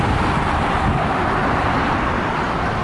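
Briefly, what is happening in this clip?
A vehicle passing.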